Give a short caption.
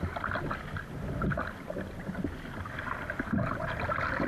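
Water splashing and rushing along the hull of an Epic V7 surfski paddled through choppy waves.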